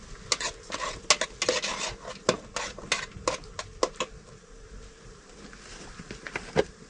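Metal cooking pots, bowls and utensils clinking and knocking together as they are handled over a wood fire. The clatter comes as a quick run of sharp knocks for a few seconds, followed after a pause by a few more.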